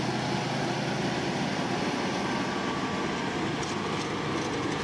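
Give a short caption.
Case IH Quadtrac 580 tractor's diesel engine running steadily with a constant low drone over a broad hiss of field work.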